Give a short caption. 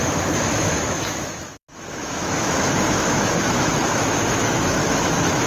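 Swollen, fast-flowing river in mild flood, a steady rushing noise, under a continuous high insect drone.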